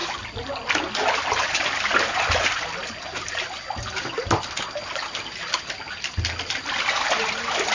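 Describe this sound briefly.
Catfish splashing and thrashing in shallow water in a concrete tank as they are scooped up with a plastic basket.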